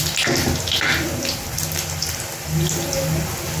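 Puris of potato dough frying in hot oil in a small pan: a steady sizzle with sharp crackling pops, the loudest about half a second and a second in, as a fresh round of raw dough goes into the oil.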